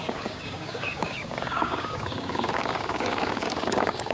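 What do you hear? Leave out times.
Ducklings drinking and dabbling at a plastic poultry waterer in a basin of water: their bills click rapidly and irregularly against the plastic and in the water, with short high peeps now and then.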